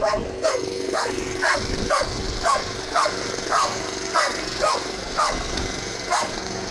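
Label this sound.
dog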